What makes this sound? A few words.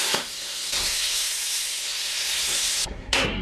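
hiss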